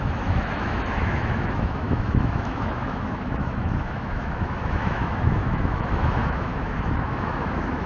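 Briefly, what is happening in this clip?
City street ambience: a steady wash of road traffic noise with low rumble.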